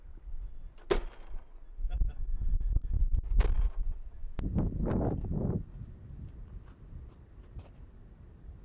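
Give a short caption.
Electric RC scale crawler truck climbing wooden stairs, with a few sharp knocks as it strikes the steps over a heavy low rumble.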